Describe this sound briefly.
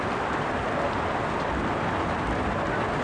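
Heavy rain pouring steadily in a thunderstorm.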